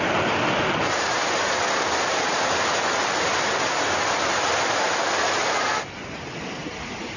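Storm floodwater and rain noise, a steady rush that changes abruptly about a second in and drops to a quieter rush about six seconds in, as the footage cuts between clips.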